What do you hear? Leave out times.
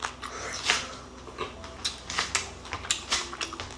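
Close-up biting and chewing of air-fried rice-paper-wrapped chicken.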